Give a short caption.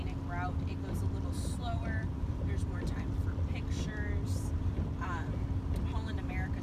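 Steady engine and road drone heard inside the cabin of a moving Chevrolet van at highway speed, with faint, indistinct talk over it.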